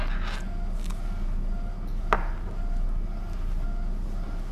I noticed a room in the Arts Center where many different mediums were being accomplished- from paint, to computer work, to photography printing and readers flipping pages- so I recorded the individuals tasks from the middle of the room and resulted with an interesting collaboration of working sounds.
Allentown, PA, USA, 9 December, 12:26